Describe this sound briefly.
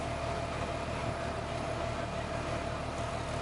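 A large engine idling steadily: a low drone with a steady mid-pitched hum on top.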